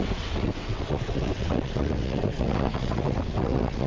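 Wind buffeting a handlebar-mounted GoPro's microphone on a moving bicycle: a loud, steady, fluttering rumble with a hiss above it, typical of riding on a wet road.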